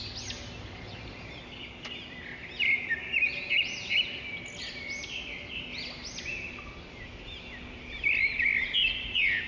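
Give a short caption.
Songbird singing.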